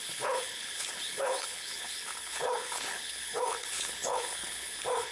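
A dog barking: seven short barks, roughly a second apart.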